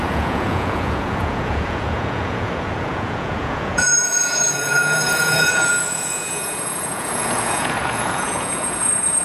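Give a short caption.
Trams running through street traffic: a steady rumble of tram wheels on rails and road noise.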